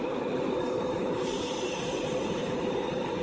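Car driving, heard from inside the cabin: steady road and engine noise with a constant hum, and a hiss that grows brighter about a second in.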